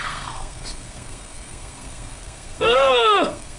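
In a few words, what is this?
voice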